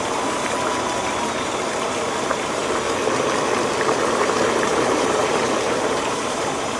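Water boiling under a steamer tray of cauliflower and broccoli in an uncovered frying pan: a steady bubbling with a few small pops.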